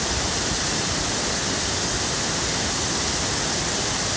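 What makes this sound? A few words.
waterfall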